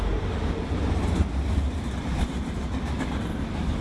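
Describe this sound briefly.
A freight train of loaded hopper wagons passing close by on the near track: a continuous heavy rumble and clatter of the wagons' wheels over the rails.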